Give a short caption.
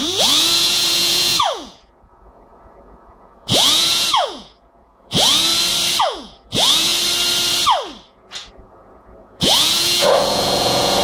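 Chicago Pneumatic air die grinder, which the owner calls faulty, run in five short bursts, each spinning up to a high whine with a rush of air and winding down again.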